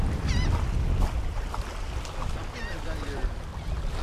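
Wind buffeting the microphone, a steady low rumble, over choppy water. A few faint wavering bird calls come through, about half a second in and again near three seconds.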